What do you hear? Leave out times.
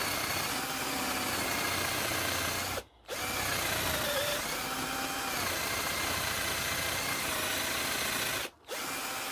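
Cordless drill boring into a softwood timber rail.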